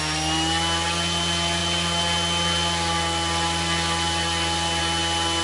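Brushless RC motor spinning a propeller on a thrust test stand: a steady whine over a hum that rises in pitch about half a second in as the throttle is stepped up (current going from 4 to 5 amps), then holds steady.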